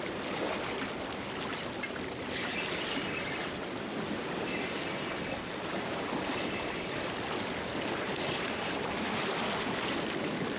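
Inlet water washing and splashing against the rocks of a jetty, a steady rush of moving water, with a couple of faint clicks a little over one and a half seconds in.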